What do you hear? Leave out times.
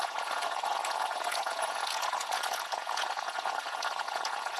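Computer mouse clicks over room hiss, played back sped up.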